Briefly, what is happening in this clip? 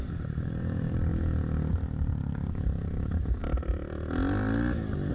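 A racing ATV's engine revving up and down over and over as the rider gets on and off the throttle, recorded close on the machine. Short knocks and rattles from the quad bouncing over the rough dirt trail run underneath.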